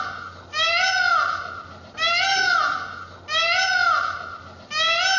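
Male Indian peafowl calling, one call about every second and a half, each rising and then falling in pitch.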